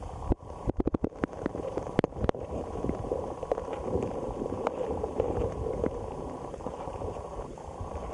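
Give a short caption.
Muffled water noise picked up by a camera in a waterproof housing held under the surface: a steady gurgling rumble.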